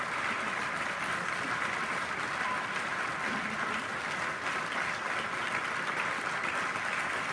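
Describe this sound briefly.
Sustained applause from a large crowd of clapping hands in a courtroom, dense and steady throughout.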